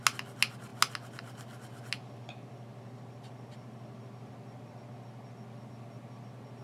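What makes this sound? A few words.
makeup brush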